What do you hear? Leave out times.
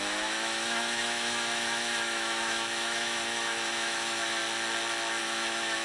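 Saito FA-90TS twin-cylinder four-stroke glow engine running with its propeller on a test stand.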